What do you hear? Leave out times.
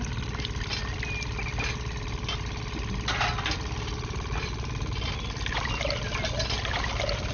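A motor running steadily with a low, engine-like hum.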